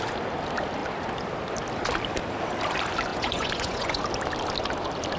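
Shallow river water trickling and lapping around hands holding a steelhead in the current to revive it, with a few small splashes about two seconds in.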